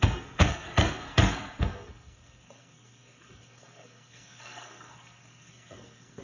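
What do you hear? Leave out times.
Kitchen knocks and clatter.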